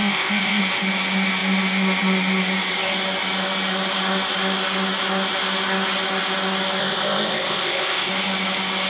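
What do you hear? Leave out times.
Unipro random orbital sander running steadily as it sands a block of wood and epoxy resin.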